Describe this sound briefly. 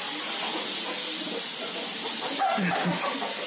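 Steady hiss.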